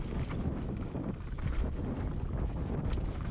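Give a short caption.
Commencal downhill mountain bike descending a rough trail: wind rushing over the GoPro's microphone, tyres rolling over dirt and rock, and the frame and chain rattling and knocking over bumps.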